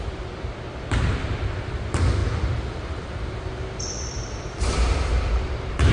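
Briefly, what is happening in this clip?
Basketball bouncing on a hardwood gym floor, each hit echoing around the large gym, with short high squeaks in between.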